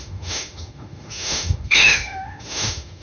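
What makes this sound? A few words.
cat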